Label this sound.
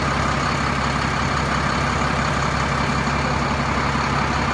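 bus engine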